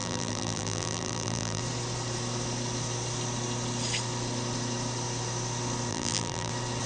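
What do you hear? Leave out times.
Atlas 618 six-inch lathe running steadily, its motor and drive giving an even hum with a higher whine, while a grooving tool is plunged into the spinning piston to cut an O-ring groove.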